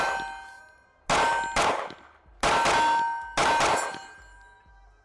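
About five 9mm pistol shots from a CZ Shadow 2 Compact, fired at an unhurried pace roughly a second apart. Each shot is followed by a metallic ringing that slowly dies away.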